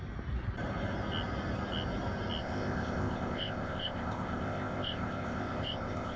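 Pumps of a flood-drainage pumping station running, a steady mechanical drone with hiss that begins abruptly about a second in; the drainage pumps have started working. A few short high chirps come through over it.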